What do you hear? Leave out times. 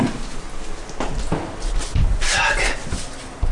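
A heavy lithium battery pack being handled and set down on a van floor: scattered knocks and rubbing.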